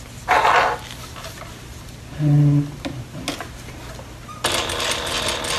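Juki DDL-8700 industrial lockstitch sewing machine starting abruptly about three-quarters of the way in and then running steadily, edge-stitching a vinyl connector strap at long stitch length. Before it starts there are only a few brief handling noises and a click as the strap is repositioned under the foot.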